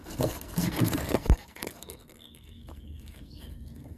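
Knife cutting into a firm Grammatophyllum speciosum (giant orchid) pseudobulb: faint, irregular scraping and crackling in the first half, with one sharp click about one and a half seconds in.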